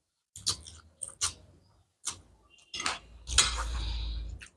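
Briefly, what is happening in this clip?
A person slurping spicy instant noodles close to the microphone.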